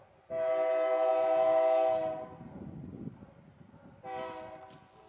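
Diesel freight locomotive's air horn sounding from an approaching train, not yet in sight: one long, loud blast of about two seconds, then a second, weaker blast starting about four seconds in and fading.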